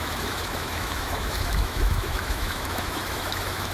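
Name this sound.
water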